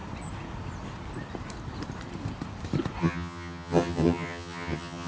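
Horse's hoofbeats on a dirt arena as it canters a show-jumping course: a few heavy thuds around two and a half seconds in, and the loudest one about three and a half seconds in as the horse lands after clearing a fence, followed by more strides.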